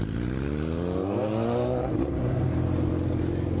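Yamaha XJ6's inline-four engine revving up hard under acceleration, its pitch climbing for about two seconds, then dropping at a gear change and pulling on steadily.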